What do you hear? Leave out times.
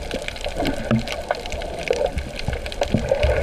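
Water sloshing and gurgling around a snorkeler's camera, heard muffled as if at or under the surface, with small clicks throughout.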